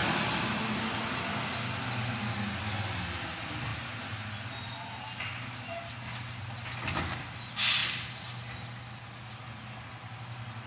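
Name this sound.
garbage truck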